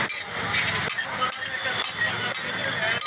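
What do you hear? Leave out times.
A metal cooking utensil stirring and scraping in a pan of frying food, with irregular clinks over a steady sizzling hiss.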